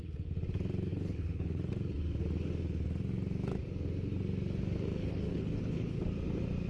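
Motor scooter engine running steadily while riding along a street, heard from the handlebars, with a couple of brief knocks.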